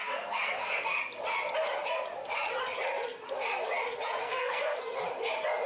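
A large group of shelter dogs barking together without pause, many barks overlapping into one continuous noisy chorus. They are raising the alarm at a stranger.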